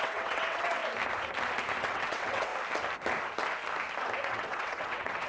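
Theatre audience applauding steadily, many hands clapping at once, with a brief faint voice near the start.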